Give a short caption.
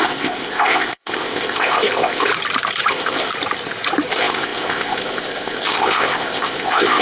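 Shallow stream water trickling, broken by irregular splashes and sloshes as a woven bamboo fish trap is pushed into and lifted out of the water and hands grab at a fish in the shallows.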